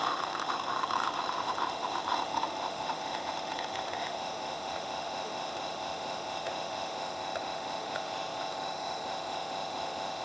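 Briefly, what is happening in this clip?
Espresso machine pump humming steadily as it pushes water through a bottomless portafilter.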